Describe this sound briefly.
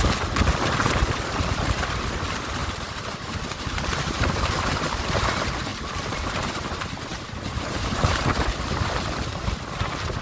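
Wind buffeting a phone microphone on an open tour-boat deck, over the rush of churning water below Niagara Falls.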